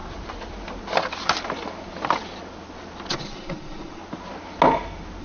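Low steady room hum with a few faint scattered ticks, then one sharp click about four and a half seconds in: handling noise at a lectern picked up by a handheld microphone.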